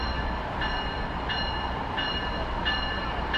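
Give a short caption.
Siemens Charger diesel locomotive leading a passenger train into the station, its engine rumbling low as the train rolls in.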